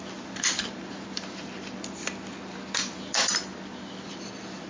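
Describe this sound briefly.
Irregular sharp clicks and small knocks from a Nikon EM 35 mm SLR film camera being handled, its controls and body clicking as it is turned over in the hands.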